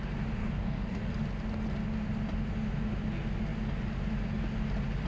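Steady engine and road drone heard from inside a moving vehicle's cabin, even and unbroken throughout.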